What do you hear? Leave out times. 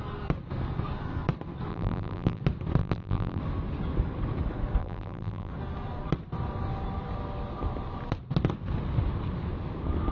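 Aerial fireworks display: shell bursts going off one after another as irregular sharp bangs over a continuous low rumble.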